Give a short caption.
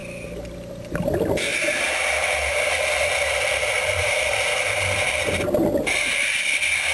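Underwater chainsaw heard through the water: a steady hum.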